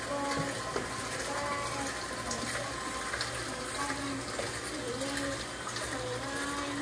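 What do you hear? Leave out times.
Electric hand mixer running steadily with its beaters in a plastic mixing bowl.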